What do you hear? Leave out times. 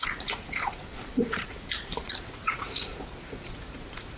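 A person chewing and biting raw salmon sashimi close to the microphone.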